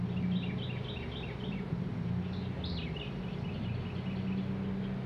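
Honeybees buzzing around an open hive, a steady low hum. Over it a songbird sings twice, each time a falling note followed by a quick run of short chirps.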